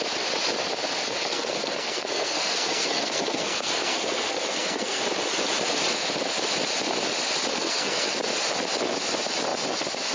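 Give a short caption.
Rough sea surf breaking and washing against a concrete tetrapod breakwater: a continuous, steady rush of noise without pauses.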